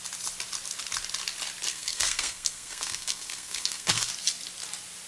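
A trading card pack's foil wrapper being torn open and crinkled: a run of quiet crackles and rustles, the sharpest about three and a half seconds in.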